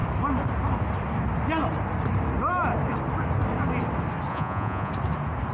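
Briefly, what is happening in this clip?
Short, distant voice calls now and then over a steady low outdoor rumble, with a few faint taps scattered through.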